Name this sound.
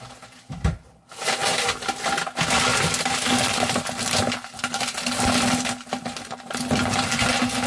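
heating water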